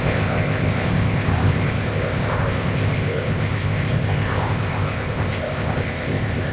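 A steady low machine hum with no change in pitch or level, of the kind made by a fan, pump or compressor motor running continuously.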